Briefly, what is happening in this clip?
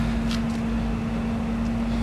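An engine running steadily: a constant hum over a low rumble, slowly growing a little louder, with a couple of faint ticks.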